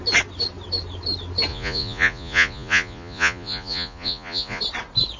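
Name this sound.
duck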